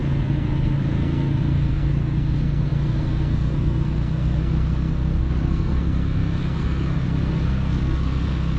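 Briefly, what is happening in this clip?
Motorcycle engine running steadily while riding, with a constant rush of wind and tyre noise from a wet road, heard from a camera mounted on the bike.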